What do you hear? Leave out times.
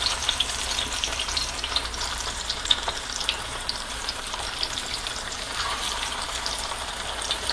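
Pieces of cassava (mogo) frying in hot vegetable oil, a steady sizzle full of small crackles and pops. The sizzle flares up several times as more pieces are dropped into the oil.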